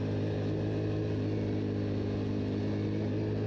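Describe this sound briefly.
Linhai 300 ATV's single-cylinder engine running at a steady riding speed.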